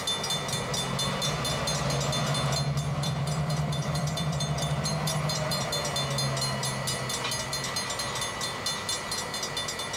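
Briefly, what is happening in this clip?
Safetran mechanical crossing bells ringing with steady, rapid strokes at an active grade crossing. Under them, diesel switching locomotives rumble past, the engine sound swelling and easing as they move off.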